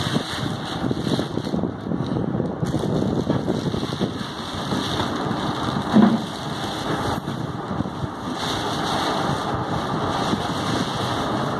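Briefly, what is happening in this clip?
Steady rushing noise with uneven rustling and handling sounds of plastic wrapping and cardboard as a flat-screen TV is unpacked from its box.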